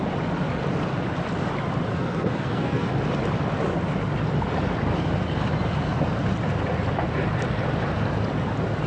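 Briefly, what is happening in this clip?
Harbour tugboat passing close by: rushing water and wind noise that swell several times.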